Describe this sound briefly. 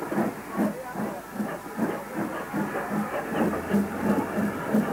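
Steam locomotive working hard: a quick, rhythmic chuffing from the exhaust with hiss.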